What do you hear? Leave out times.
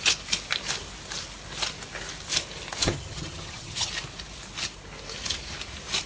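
Latex-gloved hands kneading and rolling soft bun dough on a floured board.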